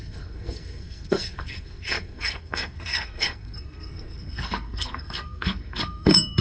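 Metal spoon scraping aloe vera gel out of a cut leaf in many short, irregular strokes. Near the end the spoon knocks a few times against a ceramic bowl, with ringing clinks, the loudest two close together.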